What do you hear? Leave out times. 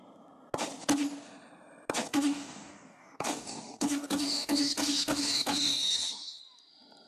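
A 42-shot 'Bamboozled Brothers' consumer firework cake firing shot after shot.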